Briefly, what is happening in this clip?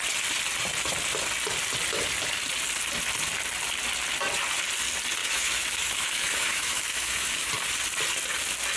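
Pork slices and two eggs sizzling steadily in hot oil in a nonstick wok while the eggs set, with a slotted spatula scraping and stirring through them now and then.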